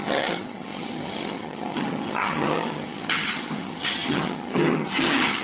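A cardboard box with glued flaps being yanked and pried at by hand. It comes in a series of short scraping, ripping bursts and thumps, the two loudest near the end.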